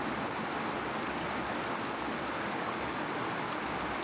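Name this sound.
stream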